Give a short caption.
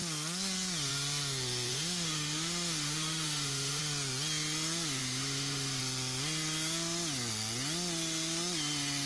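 Two-stroke chainsaw at full throttle cutting through the trunk of a large beech in the felling cut, its pitch dipping again and again as the chain bites harder.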